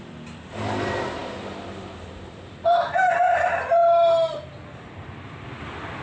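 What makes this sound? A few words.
animal call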